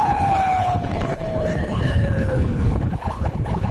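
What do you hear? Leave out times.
Emergency vehicle sirens.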